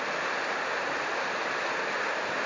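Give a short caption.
Steady, loud rush of water that does not change, with no other sounds standing out.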